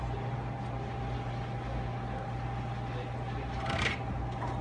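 Steady low machine hum with a faint, steady high-pitched whine over it, and a short rustle about four seconds in.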